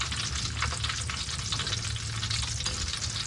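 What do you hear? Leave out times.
Strips of eggplant deep-frying in hot oil: a steady sizzle made of many small pops.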